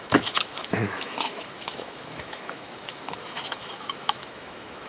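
Scattered light taps, clicks and rustles of thin Depron foam parts being handled and set down on a work table, with a few louder knocks in the first second or so.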